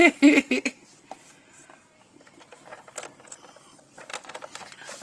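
A short voice sound in the first second, then faint scattered clicks and knocks from a plastic baby toy being grabbed and handled, busier near the end.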